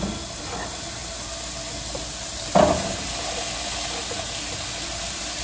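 Chunks of zucchini dropped by hand into a metal cooking pot, each handful landing with a short clunk: one at the start, one nearly three seconds in and one near the end, over a steady low hiss.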